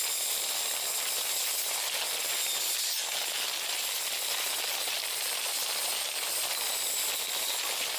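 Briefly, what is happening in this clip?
Steady hissing rush of wind and tyre noise from a bicycle riding on a paved road, with small clicks and rattles from the bike now and then.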